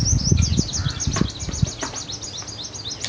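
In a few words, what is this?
bird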